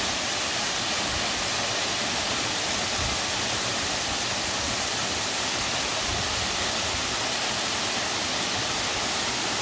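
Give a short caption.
Steady rush of a waterfall and stream, an even hiss with no break.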